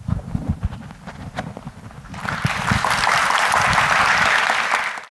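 Audience applauding, setting in about two and a half seconds in as a dense patter of claps and cutting off abruptly near the end. Before it come a few low thumps.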